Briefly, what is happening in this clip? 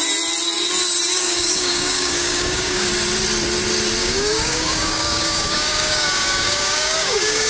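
Several small two-stroke glow engines of FSR-V 3.5 radio-controlled racing boats running at once in a high, buzzing whine. Their pitch holds.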